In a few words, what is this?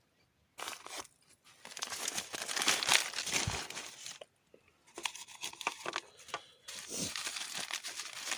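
newspaper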